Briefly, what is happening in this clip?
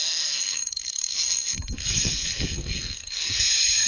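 Fishing reel's drag buzzing as a hooked bull redfish runs and pulls line off the spool.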